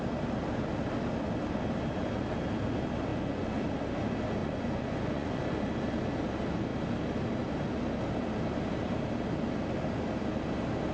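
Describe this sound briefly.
Steady in-flight cabin noise of a small sightseeing aircraft, its engine running at an even cruise with a dense drone and a few faint steady whines.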